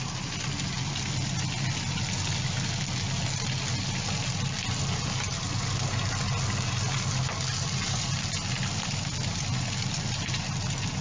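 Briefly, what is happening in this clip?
Slices of pork belly sizzling in a frying pan, with scattered sharp pops and crackles of spitting fat, alongside a pot of water at a rolling boil. A steady low hum runs underneath.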